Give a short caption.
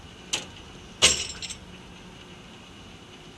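Steel lathe collets clinking and rattling against each other in a metal drawer tray as the drawer is moved: four short jangling clatters.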